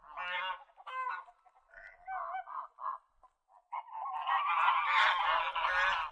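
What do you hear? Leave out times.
Ducks quacking, many harsh nasal calls overlapping in long runs.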